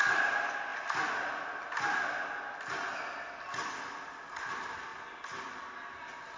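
Sharp thuds echoing around a large sports hall, about one a second, growing fainter over a steady background of hall noise.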